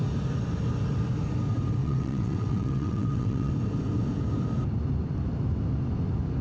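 Steady engine and airflow noise inside a passenger aircraft cabin in flight, with a constant high whine over it. It cuts off suddenly about six and a half seconds in to a much quieter open-air background.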